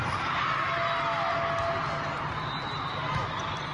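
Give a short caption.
Indoor volleyball play: several sharp hits of the ball off hands and forearms, with short shoe squeaks on the court. These come over a steady background of voices and hum in a large, echoing hall.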